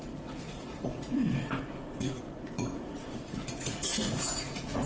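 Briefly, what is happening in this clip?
Eating at a table: forks clicking and scraping on plates and chewing close to the microphone, in many short irregular clicks.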